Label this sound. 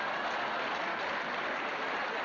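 applause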